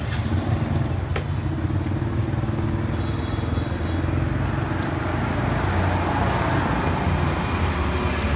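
Steady low rumble of motor vehicle engines, road traffic running nearby.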